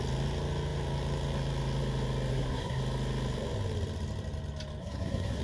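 Toro TRX-16 compact tracked trencher's petrol engine running steadily under load as its digging chain cuts a trench in soil. The engine pitch shifts a couple of times, and the sound drops a little quieter about three and a half seconds in.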